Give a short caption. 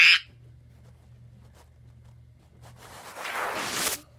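A stuffed teddy bear slapped by the spinning blades of a ceiling fan.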